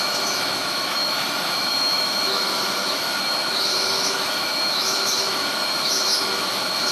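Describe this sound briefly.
Haas Minimill CNC milling a 16 mm mild steel plate under flood coolant: a steady high whine and constant cutting noise.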